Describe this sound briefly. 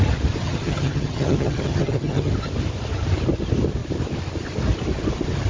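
Wind buffeting the microphone: a loud, uneven low rumble throughout.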